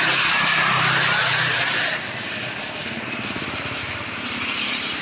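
A motor vehicle passing on the road: its engine noise swells and fades over the first couple of seconds, leaving a lower steady hum.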